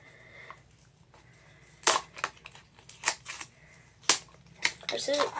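Small cardboard toy box being torn open by hand: a series of sharp rips and snaps, about half a dozen over the last four seconds.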